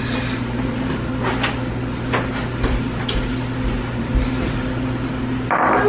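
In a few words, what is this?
coffee mug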